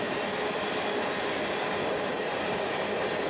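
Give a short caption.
Freight train cars rolling past, a steady rattle and clatter of steel wheels on rail.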